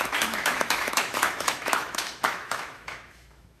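An audience clapping, the applause thinning out and dying away about three seconds in.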